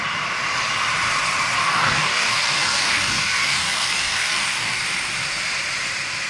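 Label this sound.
wind noise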